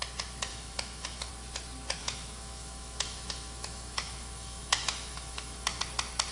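Chalk striking and writing on a blackboard: a run of short, sharp, irregular clicks, several a second, as characters are written stroke by stroke.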